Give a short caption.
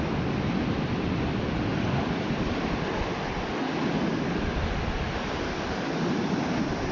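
Ocean surf breaking and washing up a sandy beach, a loud steady rush of waves, with wind buffeting the microphone in gusts.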